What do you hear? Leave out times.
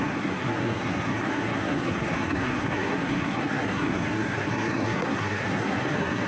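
Metal lathe running steadily while a twist drill bores into a spinning steel workpiece, a continuous machine hum mixed with the noise of the cut.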